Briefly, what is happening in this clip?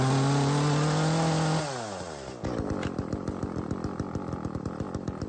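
Echo CS400 two-stroke chainsaw engine idling with a regular pulse.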